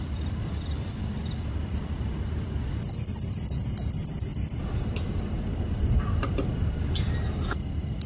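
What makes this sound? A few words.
watch movement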